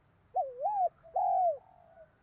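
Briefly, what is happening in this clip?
Spotted dove cooing.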